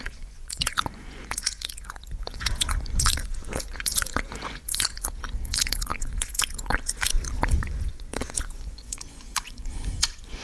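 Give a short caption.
ASMR mouth sounds.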